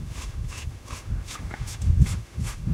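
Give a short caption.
A goat being milked by hand into a plastic bucket.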